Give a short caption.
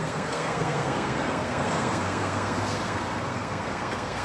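Steady city street traffic, with truck, bus and car engines running and passing.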